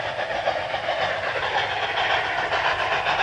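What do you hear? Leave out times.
Two narrow-gauge Mikado (2-8-2) steam locomotives, a K-37 leading a K-36, working hard on a steep upgrade with their train. Their exhaust and running gear make a steady, dense sound that grows louder as the train approaches.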